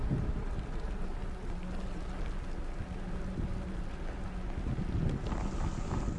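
Wind rushing over the Insta360 X4 camera's microphone as a Specialized Rockhopper mountain bike is ridden in rain: a steady low rumble with a wash of rain noise. About five and a half seconds in, a short high hiss joins for about a second.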